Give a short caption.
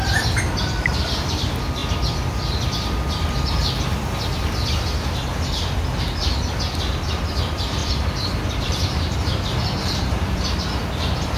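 Outdoor ambience: a steady low rumble with small birds chirping in the background throughout, and a few brief, higher chirps.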